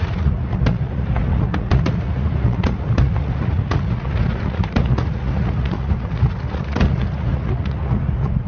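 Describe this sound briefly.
Aerial firework shells bursting in a continuous barrage: a dense low rumble of booms, cut through by frequent sharp bangs and crackles.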